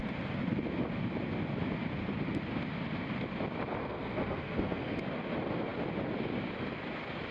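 Heavy shorebreak surf: large waves breaking and white water rushing up the sand, a loud, steady wash of noise.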